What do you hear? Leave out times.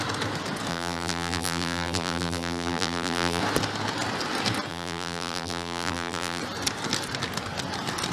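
A G-scale model train running steadily along its track, its motor whirring and its wheels clicking over the rail joints. The sound is picked up close by a camera riding on the train.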